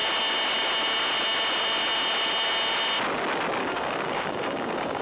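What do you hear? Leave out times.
250cc DEA two-stroke superkart engine, heard onboard, running flat out at a steady high pitch.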